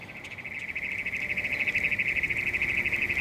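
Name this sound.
rain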